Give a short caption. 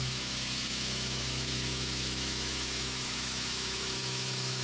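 Doosan DNM5700L CNC vertical mill roughing pockets in titanium with a Harvey end mill, ramping in.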